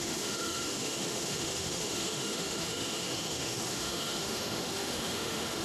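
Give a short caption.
Komori Lithrone L-426 four-colour sheetfed offset press running: a loud, steady mechanical whirr with a constant hum, without break.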